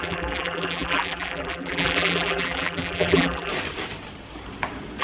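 Rustling and handling noises as a cardboard shoebox of trainers is unpacked, with a short click near the end.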